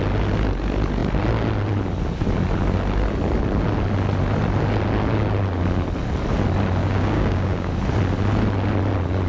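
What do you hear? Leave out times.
Multirotor drone's propellers and motors buzzing steadily, heard up close from the drone's own camera, the pitch shifting up and down as the motors change speed.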